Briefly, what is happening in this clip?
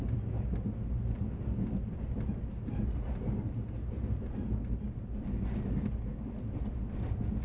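Inside a sealed air-conditioned passenger coach running at about 90 km/h, the wheels on the rails make a steady low rumble with repeated clicks from rail joints.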